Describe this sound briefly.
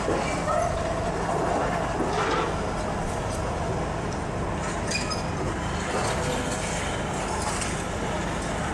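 Long-reach demolition excavator's diesel engine running with a steady low hum while its hydraulic crusher breaks up the concrete building.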